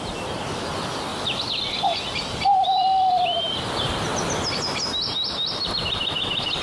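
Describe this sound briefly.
A chorus of small birds chirping and twittering, with a louder short call falling in pitch heard several times.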